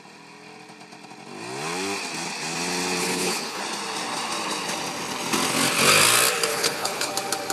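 Polaris Scrambler 400 ATV's two-stroke engine approaching: it revs up with a rising pitch about one and a half seconds in, holds high revs, and is loudest as it comes close around six seconds in.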